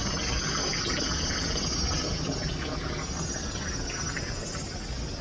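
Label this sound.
water spout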